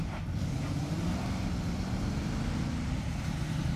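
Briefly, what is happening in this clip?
Hot rod engines running loud and low as the cars drive past one after another.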